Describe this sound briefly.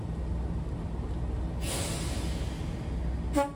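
Class 37 diesel locomotive's English Electric V12 engine running slowly as it draws in, with a throbbing low beat.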